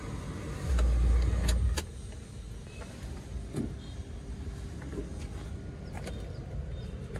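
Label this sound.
handling noise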